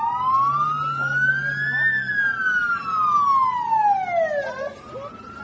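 Wailing siren of a passing armoured police Land Rover: one slow rise in pitch over about two seconds, a longer fall over the next three, then a new rise starting near the end. A low engine hum runs underneath for the first few seconds.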